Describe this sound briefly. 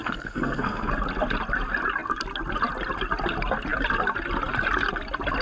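Scuba regulator exhaust bubbles recorded underwater.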